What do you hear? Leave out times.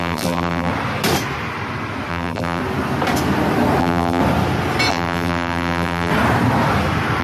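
A cleaver chopping duck on a wooden chopping block.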